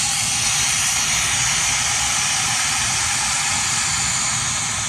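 Air hissing into an evacuated vacuum bell jar through its opened vent valve: a loud, steady rush that starts suddenly and tapers off near the end as the pressure inside comes back up to atmospheric.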